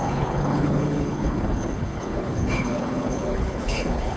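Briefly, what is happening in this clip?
Steady rumble of road traffic with vehicle engines humming, mixed with wind buffeting the microphone.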